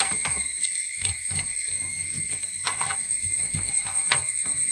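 Steel cleaver blade scraping and tapping against a steel tabletop as it cuts meat loose around a chicken wing bone, in irregular light clicks and scrapes. A steady high-pitched trill runs underneath.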